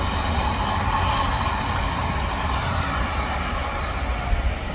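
Freight train of covered sliding-wall wagons rolling past: a steady rumble and clatter of wheels on rails.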